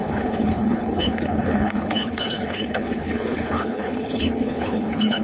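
Steady road and engine noise of a car cruising on a highway, heard from inside its cabin, with a few faint clicks and chirps on top.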